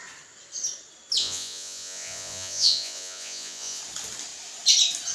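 House sparrows chirping: three loud, short chirps, each falling in pitch, about a second and a half apart, with a fainter one before them.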